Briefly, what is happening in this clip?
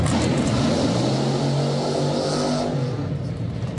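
Drag-racing dragster engines running at the starting line, a steady deep rumble.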